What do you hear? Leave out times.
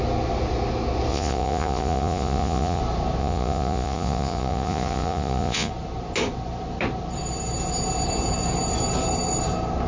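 Stainless-steel train toilet on an M3 commuter railcar being flushed.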